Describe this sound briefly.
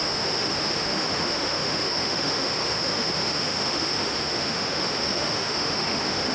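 Rough whitewater rushing around a kayak, a steady hissing roar with a constant high-pitched whine over it. A few short thuds cut through it.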